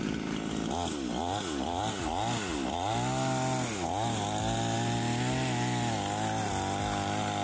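Two-stroke gasoline chainsaw revving up and down several times, then held at steady high revs as it cuts at the base of a tree trunk. It stops abruptly near the end.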